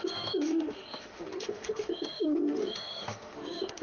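Young pigeons cooing in short repeated phrases, with a few brief high chirps in between.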